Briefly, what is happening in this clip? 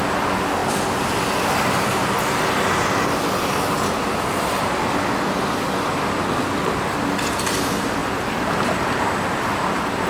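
Steady city street traffic: vehicle engines and tyres on the road, with a low engine hum underneath.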